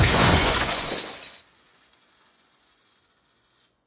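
A wooden table breaking with a loud crash, with glass shattering and things on it clattering. The crash fades over about a second and a half, leaving a faint high ringing that cuts off just before the end.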